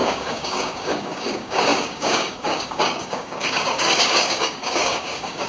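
Rustling and crinkling of an Isover Rolac Plata glass wool batt with an aluminium-foil facing as it is handled and pushed into a steel-stud wall frame. The sound stops abruptly near the end.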